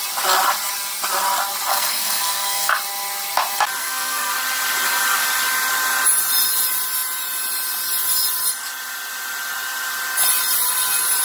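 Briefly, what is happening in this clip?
A hollow-chisel mortising machine running, its chisel plunging repeatedly into a wooden beam to cut a mortise.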